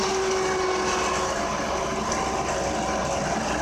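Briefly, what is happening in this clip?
Engine of a snow-plowing machine running steadily under load as it drives across the lot, with a steady whine over the engine note.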